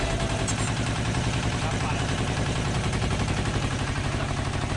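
Fishing boat's engine running steadily, with a rapid, even beat of pulses.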